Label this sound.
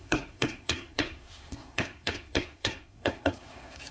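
drill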